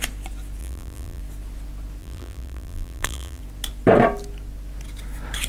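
Light handling sounds of a kitchen knife and potatoes at a table: a few faint sharp clicks, with one brief louder sliding pitched sound about three and a half seconds in.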